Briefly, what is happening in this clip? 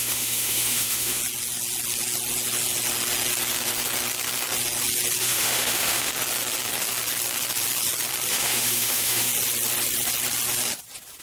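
High-voltage fractal burning: electric arcs crackle and sizzle as they burn branching paths through a cedar slab, over a steady electrical hum.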